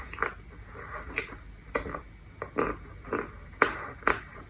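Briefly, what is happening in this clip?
A mouthful of compressed white powder brick being chewed.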